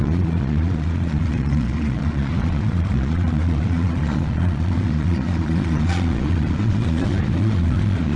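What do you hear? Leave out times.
Engines and exhausts of modified cars driving slowly past, one after another: a steady deep engine drone with a few brief rises and falls in revs in the later part.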